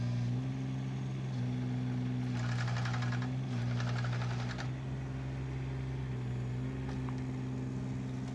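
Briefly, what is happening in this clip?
Kubota KX016-4 mini excavator's three-cylinder diesel engine running at working speed, its note stepping up and down as the hydraulics are worked.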